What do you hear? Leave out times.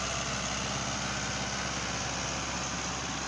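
Euro Ford 5880 diesel tractor engine working under load as it pulls a fully opened disc harrow through tilled soil.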